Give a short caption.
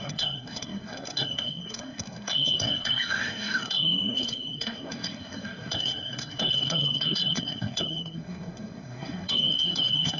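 Socket ratchet wrench clicking in quick repeated runs as a bolt is turned under the car, with a high metallic ring.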